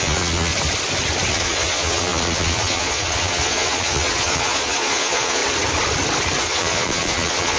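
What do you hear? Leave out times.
Heavy rain pouring down in a steady hiss, with gusty wind that comes through as uneven low rumbles.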